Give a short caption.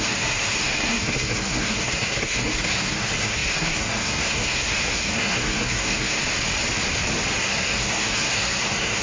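Kerala temple fireworks (vedikkettu) going off in a continuous barrage, the bangs and crackles coming so fast that they merge into one dense, steady rush of noise.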